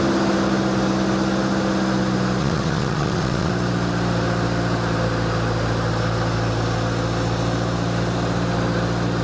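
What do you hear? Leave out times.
Light aircraft piston engine and propeller droning steadily, heard from inside the aircraft carrying the camera.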